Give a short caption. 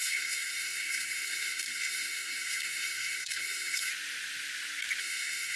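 Small scattered clicks and taps of tiny screws, a hex driver and a drone motor being handled on a wooden tabletop.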